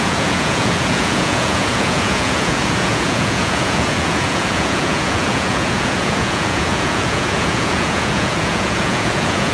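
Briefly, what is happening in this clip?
Fast, silt-laden mountain river rushing over rocks in a steady, unbroken roar of white water.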